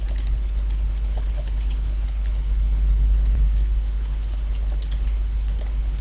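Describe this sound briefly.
Typing on a computer keyboard: a run of quick, light key clicks, over a steady low hum.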